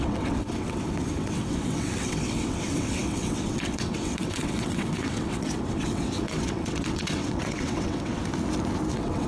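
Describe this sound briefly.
Gym chalk blocks loaded with charcoal being crushed and crumbled by hand.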